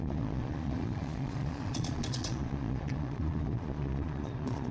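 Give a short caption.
Petrol pump nozzle being handled and a car's fuel door opened.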